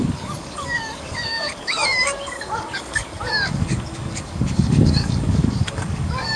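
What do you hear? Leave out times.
A small dog whining in many short, high, wavering cries that rise and fall.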